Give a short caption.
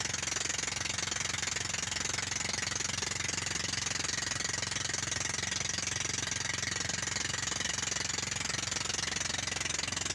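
Inboard engine of a motorized outrigger boat (bangka) running steadily while underway, with water rushing past the hull.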